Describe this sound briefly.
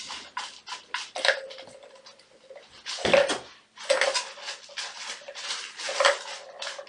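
Kittens playing with toys: a scattered run of clicks, knocks and rattles.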